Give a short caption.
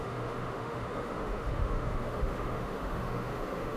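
Steady low rumbling background noise.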